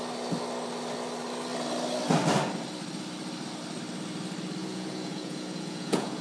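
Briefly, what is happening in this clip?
Two-stroke chainsaw running steadily at idle, its pitch holding level.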